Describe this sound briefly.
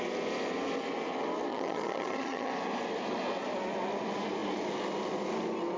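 Several dwarf race cars' small motorcycle engines running together, their pitches rising and falling as the cars circle the track.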